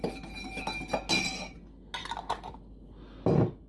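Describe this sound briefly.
Metal teaspoon stirring coffee in a stainless steel thermal cup, clinking rapidly against the cup's sides, which ring. It comes in three spells of stirring, with a few single knocks between them.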